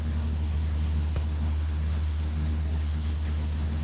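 Fishing boat's engine running at a steady pace: an even, low drone with a constant pitch. A single faint click comes about one and a half seconds in.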